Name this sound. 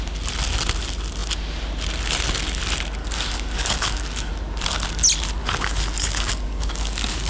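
cling film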